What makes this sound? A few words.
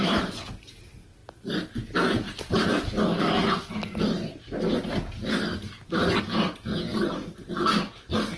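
puppy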